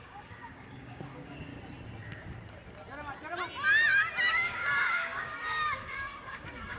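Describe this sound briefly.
High-pitched girls' voices shouting and calling out during play.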